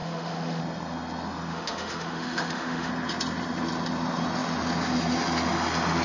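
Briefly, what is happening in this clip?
Makita DLM460 twin-battery cordless lawn mower running while cutting grass.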